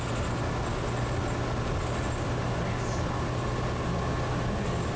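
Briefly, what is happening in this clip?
Cabin sound of a 2004 New Flyer DE60LF diesel-electric hybrid articulated bus under way: a steady rumble of its Caterpillar C9 diesel and road noise.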